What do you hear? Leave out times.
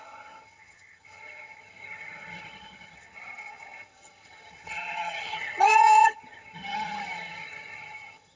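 Zwartbles sheep bleating.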